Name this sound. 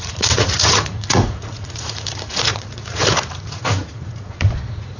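card pack wrapper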